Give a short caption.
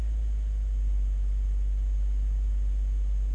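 UAZ Patriot engine heard from inside the cabin, a steady low rumble held at slightly raised revs to load it and bring the coolant up to the fan switch's cut-in temperature.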